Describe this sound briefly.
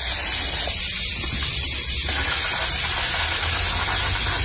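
Red paint being sprayed onto a part of a pressed-steel toy truck, a steady hiss of spray.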